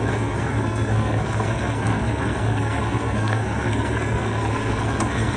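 Chicken pieces frying in hot oil in a pan, a steady sizzle.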